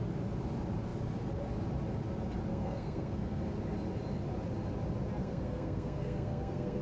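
Inside a Sound Transit Link light rail car running between stations: a steady, loud rumble of wheels on rail and running gear. A thin steady whine sits above it and grows a little stronger near the end.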